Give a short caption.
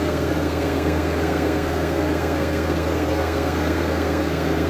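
Engine powering an antique Belsaw circle sawmill, running steadily.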